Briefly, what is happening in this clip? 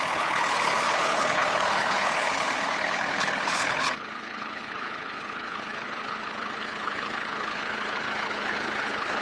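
Vintage Nuffield tractor engine running steadily under load while pulling a plough, heard close. The sound is broken by edit cuts.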